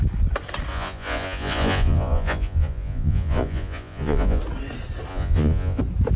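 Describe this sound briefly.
Scattered knocks, clicks and rustling as a man shifts his body from a wheelchair onto a four-wheeler's seat, with clothing and the machines' metal and plastic parts bumping under his weight.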